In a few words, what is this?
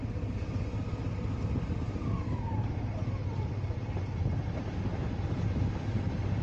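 diesel locomotive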